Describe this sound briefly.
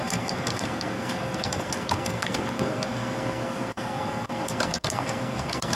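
Typing on a computer keyboard: irregular runs of quick key clicks with short pauses between them, over a faint steady hum.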